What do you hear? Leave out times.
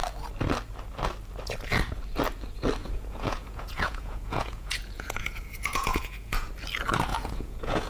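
Close-miked biting and chewing of thin, brittle hollow ice: quick irregular crunches and cracks.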